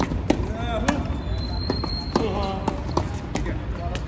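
Tennis ball being struck by rackets and bouncing on a hard court during a rally: a string of sharp pops at irregular intervals. Voices of people around the courts come and go.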